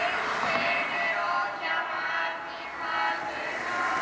The Church of Roncole stands in front of the main street of the valley. The Sunday Eucharist Celebration was amplified through an old loudspeaker on the bell-tower but none was outside. The words of the celebration and of the choirs mixed with the noise of the fast cars on the street create a surrealistic effect. The tension releaases when, at the end of the celebration, people comes out.